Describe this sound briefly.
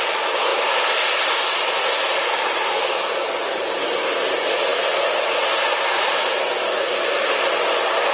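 Jet noise from an AV-8B Harrier II hovering: its Pegasus turbofan held at hover thrust, a loud steady rush whose tone shifts slowly as the jet holds position.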